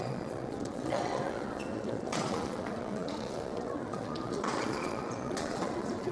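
Badminton rackets striking a shuttlecock during a rally, four sharp hits about one to two seconds apart, the loudest near four and a half seconds in, with short squeaks of shoes on the court mat over the steady murmur of a large sports hall.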